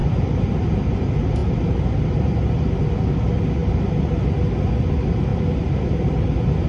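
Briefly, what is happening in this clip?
Steady roar of an airliner's jet engines and rushing air, heard inside the cabin beside the wing during the climb after takeoff. It is mostly a deep, even rumble with a faint steady hum above it.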